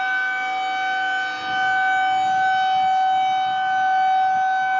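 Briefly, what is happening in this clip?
Federal Signal 2001-130 rotating outdoor warning siren sounding a steady alert.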